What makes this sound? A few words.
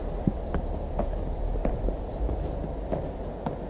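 footsteps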